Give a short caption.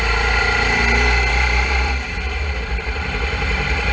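Suzuki V-Strom 650's V-twin engine running at low revs as the motorcycle rolls slowly.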